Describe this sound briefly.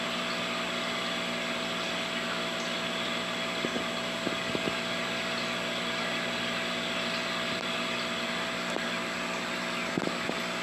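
Aquarium pump running with a steady hum and hiss, broken by a few scattered sharp clicks.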